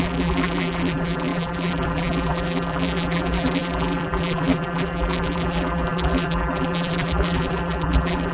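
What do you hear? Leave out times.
Steady rushing of a river, slowly growing a little louder.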